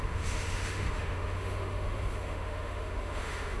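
Motorcycle engine running steadily while riding, a low, even drone. A short hiss of wind noise comes in about half a second in.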